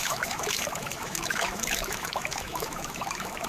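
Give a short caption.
Shallow stream running over rocks.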